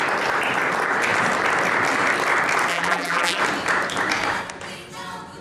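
Audience applause, loud and dense, fading away about four and a half seconds in. A voice comes in faintly near the end.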